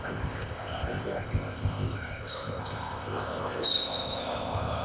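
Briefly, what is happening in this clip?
A basketball being dribbled on a hardwood gym floor, with sneakers squeaking and spectators' voices echoing around a large hall.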